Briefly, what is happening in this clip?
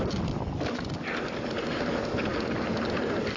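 Mountain bike descending a dirt and gravel downhill trail at speed: a continuous rolling rumble of tyres over the loose surface, with the bike rattling.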